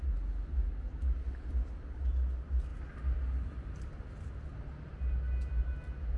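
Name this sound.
outdoor ambience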